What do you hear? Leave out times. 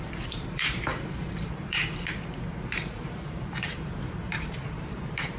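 A spoon scraping and tapping wet cat food out of a metal can into a ceramic bowl.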